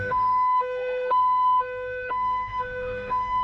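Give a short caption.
Emergency vehicle sirens.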